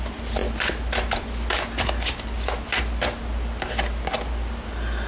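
A deck of tarot cards being shuffled by hand, the cards slapping together in a quick, irregular run of soft clicks that thins out over the last couple of seconds.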